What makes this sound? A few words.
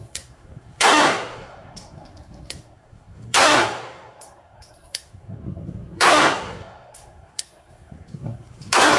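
pistol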